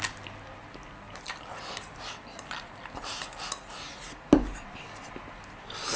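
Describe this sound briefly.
Close-up eating sounds of someone chewing and sucking at braised soft-shell turtle.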